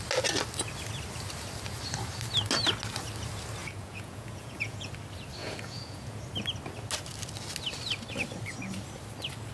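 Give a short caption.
Domestic chickens clucking with short, brief calls.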